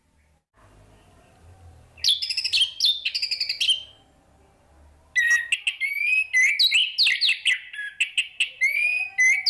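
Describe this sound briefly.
Orange-headed thrush (anis merah) singing: five bursts of rapid, varied high notes separated by short pauses, the last burst the longest.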